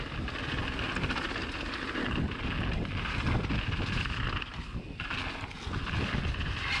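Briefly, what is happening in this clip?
Mountain bike riding fast down a rough trail: wind rushing over the microphone, with tyres rolling over dirt and rock and the bike rattling.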